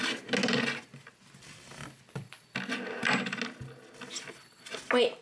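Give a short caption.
Children's voices in short wordless exclamations and mumbles, several times, with knocks and rustles of handling close to the microphone.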